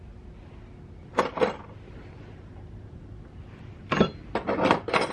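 Metal hand tools clinking and knocking as they are handled: two sharp clinks about one and a half seconds in, then a quicker run of clinks and knocks a little past the middle.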